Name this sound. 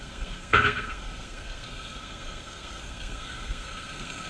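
frying fish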